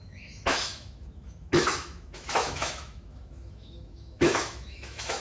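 Six sharp, irregularly spaced smacks of LARP projectiles striking steel LARP armour, each dying away quickly.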